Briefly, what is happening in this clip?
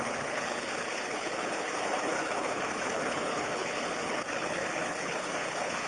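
Engine running steadily at idle, a continuous mechanical drone.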